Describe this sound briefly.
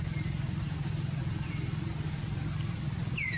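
Outdoor background noise: a steady low rumble, with a few short, high chirps that fall in pitch.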